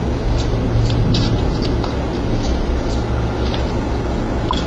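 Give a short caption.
Steady low outdoor background noise through a doorbell camera's microphone.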